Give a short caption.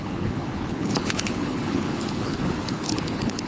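Clear plastic transfer film being peeled off a vinyl car decal, crinkling and crackling in short irregular bursts, over a steady outdoor background noise.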